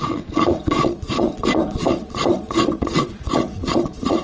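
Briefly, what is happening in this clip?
Metal clicking and scraping as a screwdriver turns screws and the metal parts of a Beatrice No.33 paraffin stove are fitted together.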